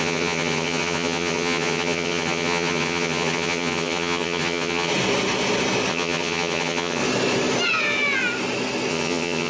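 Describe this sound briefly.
Ninja countertop blender running on its Blend setting, its blades churning frozen strawberries, banana and mango into a smoothie with a steady motor drone.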